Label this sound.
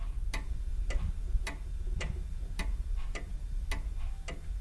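wristwatch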